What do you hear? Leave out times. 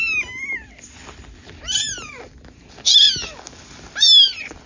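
A tiny kitten mewing over and over, high calls that each fall in pitch.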